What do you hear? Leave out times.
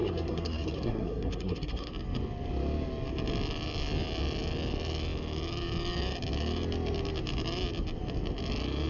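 Yamaha Grizzly 700 ATV's single-cylinder four-stroke engine running steadily while riding, its pitch rising and falling with the throttle, under a constant hiss.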